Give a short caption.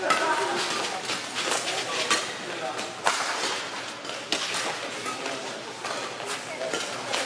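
Badminton doubles rallies: repeated sharp cracks of rackets striking the shuttlecock, among them hard smashes that the uploader likens to a pistol shot, with players' shoes working the court.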